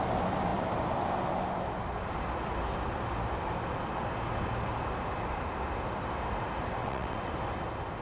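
Steady street traffic noise, a low even rumble of vehicles.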